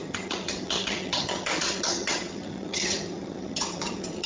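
Two runs of quick, sharp clicks and taps as a glass measuring cup is knocked and scraped with a utensil to empty chopped cherries into a mixing bowl.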